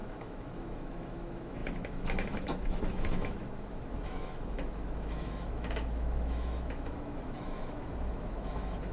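Cab of a Solaris city bus on the move: a steady low driving rumble with cabin fittings rattling and creaking, and a cluster of sharp knocks and clicks about two to three seconds in.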